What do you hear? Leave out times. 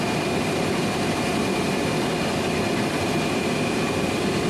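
Steady machine noise: a continuous hum with a couple of held whining tones, unchanging throughout.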